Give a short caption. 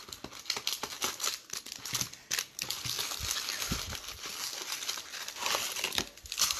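Foil Topps baseball card packs crinkling and crackling as they are pulled from their cardboard box by hand and stacked on the table, with a few soft thumps as they are set down.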